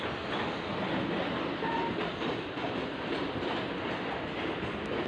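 Moving electric train heard from its open doorway: a steady, loud running noise of the wheels on the track and the rattling carriage.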